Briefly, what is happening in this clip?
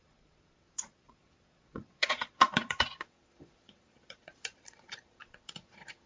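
Workshop handling and cutting of a thin metal plate: scattered clicks, taps and short scrapes.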